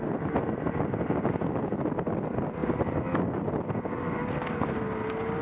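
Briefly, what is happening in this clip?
Snowmobile engine running under throttle, its pitch wavering up and down as the sled rides over the snow.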